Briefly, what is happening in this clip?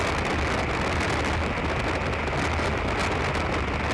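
Derbi Terra Adventure motorcycle riding at a steady cruising speed: a steady, even engine hum under heavy wind rush over the mounted camera.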